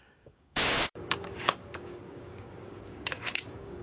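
A short burst of TV-static hiss used as a transition effect, cutting off abruptly. It is followed by a steady low hum with a few sharp clicks scattered through it.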